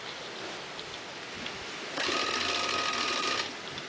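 Electric sheet winch running for about a second and a half, trimming in a sail: a steady motor whine with rapid ratchet clicking. Steady wind and water hiss runs underneath.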